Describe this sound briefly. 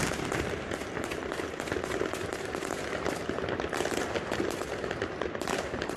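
Many aerial fireworks going off at once: a near-continuous barrage of bangs and crackles, with a hissing sound now and then.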